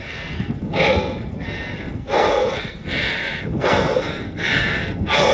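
A man panting hard through his open mouth, a run of deep, quick in-and-out breaths about one and a half a second. He is winded and exhausted after a steep uphill climb.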